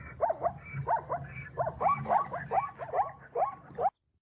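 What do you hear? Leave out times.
Spotted hyena calling.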